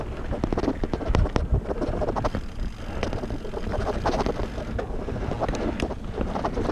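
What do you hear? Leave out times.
Wind buffeting the microphone of a camera riding on a mountain bike, with the bike knocking and rattling over bumps in a dirt trail.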